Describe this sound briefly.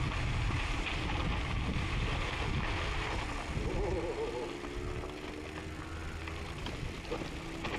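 Wind buffeting the microphone while a loaded bike rolls along a trail, with tyre rumble and scattered clicks and rattles.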